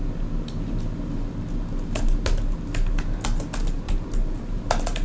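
Typing on a computer keyboard: an irregular run of key clicks as a short phrase is typed out, in small clusters with brief pauses between them.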